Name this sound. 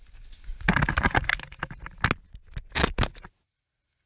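camera handling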